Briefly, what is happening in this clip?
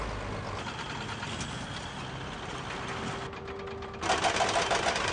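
Heavy machinery runs steadily.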